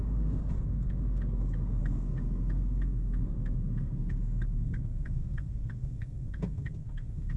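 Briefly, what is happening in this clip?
Inside a 2013 Mini Cooper Convertible on the move: low road and wind rumble.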